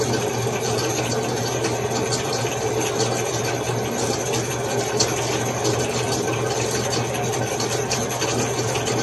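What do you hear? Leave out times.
A steady low hum with room noise, unchanging throughout.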